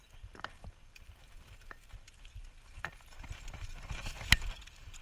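Bicycle riding over bumpy grass and dry leaves, heard from a handlebar-mounted camera: a low rumble from the tyres and ground with sharp rattles and knocks from the bike about once a second, the loudest about four seconds in.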